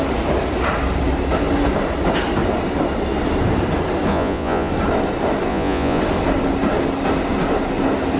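A Bombardier R62A subway train rolling along the platform track, wheels clacking over rail joints with loud, steady running noise. A steady low hum joins in about two-thirds of the way through.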